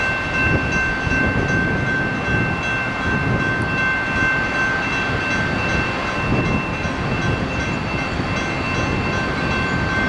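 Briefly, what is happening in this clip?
Railroad grade-crossing bell ringing steadily over the low rumble of a freight train of tank cars rolling past.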